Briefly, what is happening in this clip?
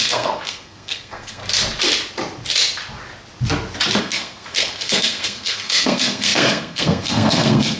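A 3x3 speedcube being turned fast through a timed solve: rapid, irregular plastic clicking and clacking of the layers, in bursts broken by brief pauses.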